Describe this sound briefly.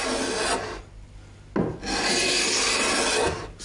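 Sandpaper rubbed by hand along a plywood edge to take off a sharp corner.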